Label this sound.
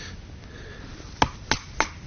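chopping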